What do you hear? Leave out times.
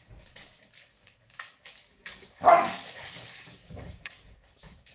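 Dogs play-fighting, growling and barking.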